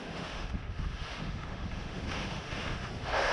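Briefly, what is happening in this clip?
Wind buffeting an action camera's microphone as a skier descends, with several hissing scrapes of skis on packed snow during turns.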